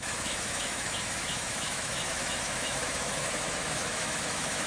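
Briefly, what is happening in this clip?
Kubota DC-95 combine harvester running steadily in a rice paddy, engine and harvesting machinery under load.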